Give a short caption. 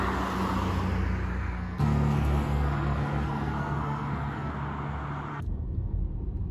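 Road traffic, with cars passing close by on a multi-lane road.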